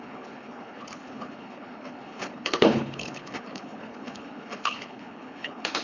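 Scattered metallic clicks and clinks of a thin double-ended ratchet and socket working loose the 10 mm connecting-rod bolts inside a Tillotson 212cc engine, with a louder clank about two and a half seconds in.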